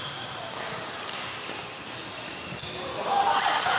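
Indoor badminton hall ambience: short high squeaks of court shoes on the floor and a few sharp knocks in a reverberant hall. Indistinct voices grow louder near the end.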